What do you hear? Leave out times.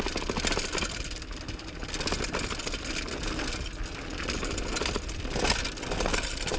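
Mountain bike riding fast downhill on a dirt and rock trail: wind rushing over the microphone, with the tyres crunching over dirt and stones and irregular knocks and rattles as the bike hits bumps.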